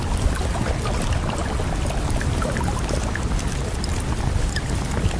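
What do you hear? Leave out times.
Steady rushing water noise with a deep rumble underneath and scattered faint ticks.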